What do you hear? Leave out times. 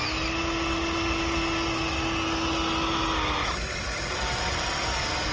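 Electric motors of a Huina remote-control toy excavator whining in spells as it digs, lifts and swings. The pitch steps and glides as each movement starts and stops.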